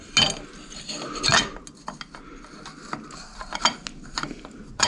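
Metal clinks and light scraping from a chainring being handled and offered up to a Bafang mid-drive motor's spindle: a few sharp clicks, the clearest about half a second, a second and a half, and five seconds in, with soft rubbing between.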